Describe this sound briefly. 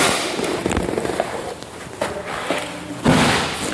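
Knocks and thumps from a 2012 GMC Terrain.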